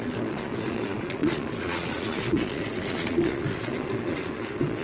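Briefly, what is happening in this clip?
Marker pen writing on a whiteboard: soft strokes, with several short, sharper taps at irregular intervals as letters are formed.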